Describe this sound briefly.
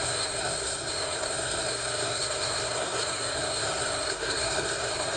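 An electric motor drives a shaft by belt while a hand-held drill bit, used as a lathe cutter, scrapes metal off a spinning rotor of mixed iron and aluminium: a steady, high-pitched scraping whine over the motor's hum.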